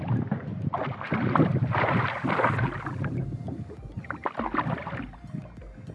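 Water sloshing and splashing around a small fishing boat, with scattered knocks, louder for a stretch about one to two and a half seconds in.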